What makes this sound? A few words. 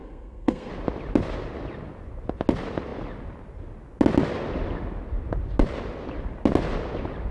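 fireworks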